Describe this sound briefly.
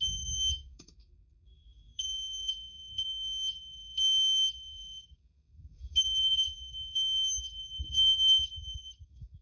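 Fire alarm horns sounding: a high, steady-pitched tone repeatedly switching on and off in short pulses, with the pulses not quite in step.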